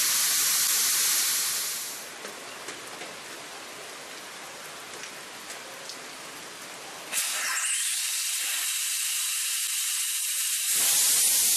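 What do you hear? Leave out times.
H2O2/plastic hybrid rocket engine (1,200 N class) hot-firing on a test stand.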